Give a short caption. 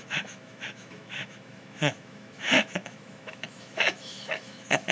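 Short, quiet breathy huffs and gasps from a person at play, about a dozen, coming irregularly.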